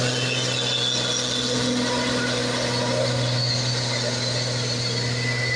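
Loaded cargo truck's diesel engine pulling hard up a steep grade, passing close and then moving away, its steady low hum slowly fading.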